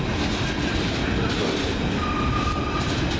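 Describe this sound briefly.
Container freight train's loaded flat wagons rolling past, wheels clattering steadily over the rail joints, with a few brief wheel squeals on the curve.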